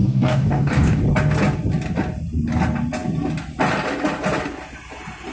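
SANY excavator's diesel engine running under load as its bucket digs and scrapes soil and stones, with repeated clatters of rock and grit.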